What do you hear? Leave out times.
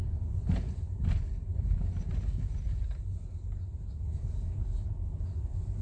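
Steady low rumble of a car driving, heard from inside the cabin.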